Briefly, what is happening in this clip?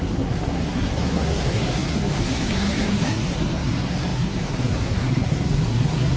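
Rainy street with motor traffic passing: engines swelling and fading under a steady hiss of rain.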